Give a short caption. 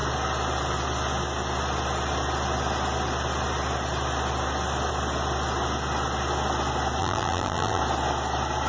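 Borewell drilling rig's engine running steadily, a deep, even drone, with muddy water washing out of the bore beneath it.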